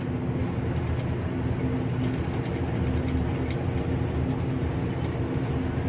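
Goods lorry's diesel engine running steadily at road speed, heard from inside the cab, with a constant low hum and rumble.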